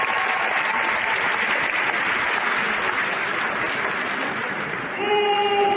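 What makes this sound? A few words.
crowd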